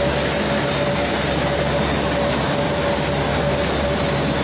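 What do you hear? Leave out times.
Steady industrial machinery drone: constant mechanical noise with a steady hum tone running through it.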